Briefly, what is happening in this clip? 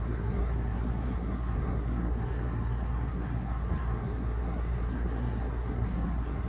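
A steady low mechanical hum that runs on without change.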